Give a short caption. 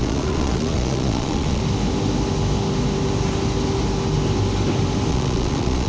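MG-8DNC paper tube polishing line running: a steady, dense mechanical noise with a constant hum.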